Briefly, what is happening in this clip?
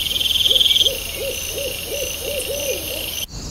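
Night-time insect chorus.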